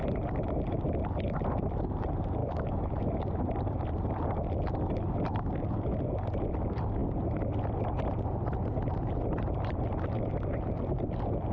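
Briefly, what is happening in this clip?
Honda Rebel 500 motorcycle cruising at a steady speed on a wet road in rain: wind rushing over the camera microphone on top of a steady low drone from the parallel-twin engine and tyres, with frequent tiny ticks. The pace holds even throughout, with no revving or gear changes.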